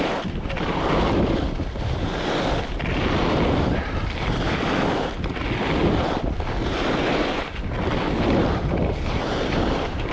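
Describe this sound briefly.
Wind buffeting the microphone of a skier moving fast, mixed with skis hissing and scraping through a few inches of fresh snow on groomed corduroy.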